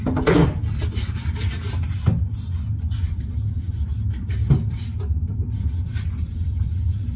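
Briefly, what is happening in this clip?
Rubber-gloved hands rubbing and scrubbing dishes.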